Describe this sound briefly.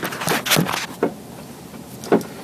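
Scattered clicks, knocks and rustling from handling in a helicopter cockpit, with the engine not yet running.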